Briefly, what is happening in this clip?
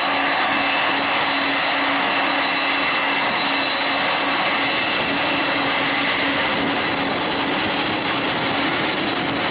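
Jet airliner engines running steadily: an even, loud rush of noise with a steady high whine and a low hum that do not change in pitch.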